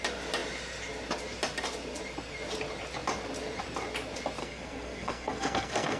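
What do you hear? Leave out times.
Hard plastic clicking and knocking as the outer shell half of a Nerf Rhino Fire blaster is set back onto its frame.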